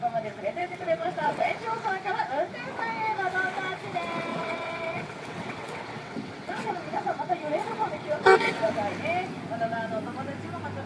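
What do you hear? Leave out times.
People's voices chattering and exclaiming as the KABA amphibious bus climbs out of the lake onto land.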